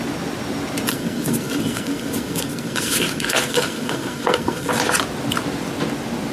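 Hands handling a vinyl washi-strip sticker and sticker sheet on a planner page: faint crinkling and small ticks as the strip is pressed down, busiest in the middle of the stretch.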